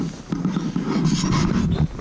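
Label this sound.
breathing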